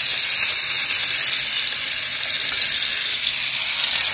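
Whole koi fish deep-frying in a wok of hot oil: a steady sizzle, with one light click about two and a half seconds in.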